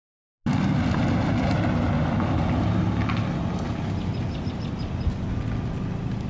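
Car engine running steadily, a low hum that starts abruptly after silence about half a second in and eases off slightly.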